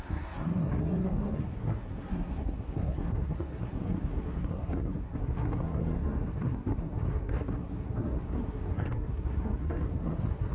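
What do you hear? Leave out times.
Wind buffeting the microphone of a camera on a moving road bike, a steady low rumble of air noise at riding speed with scattered small knocks.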